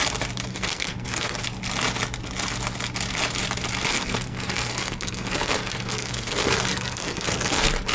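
Clear plastic packaging crinkling and crackling irregularly as it is pulled and worked open by hand, unwrapping a bundle of diamond-painting drill bags, with a denser stretch of crackling about six and a half to seven and a half seconds in.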